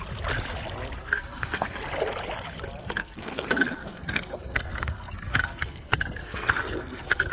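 Kayak paddling: water splashing and dripping off the paddle blade with each stroke, and water lapping at the hull. A steady low wind rumble sits on the microphone underneath.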